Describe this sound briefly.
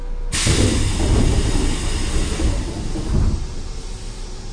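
Odakyu 1000 series electric train's Mitsubishi GTO inverter whine falling in pitch and dying away as the train brakes to a stop.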